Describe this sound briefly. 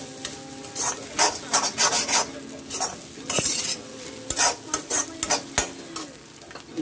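Perforated steel spatula scraping and stirring scrambled egg masala across a hot pan in repeated, irregular strokes, with the food sizzling as it fries underneath.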